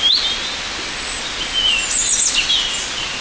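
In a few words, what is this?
bird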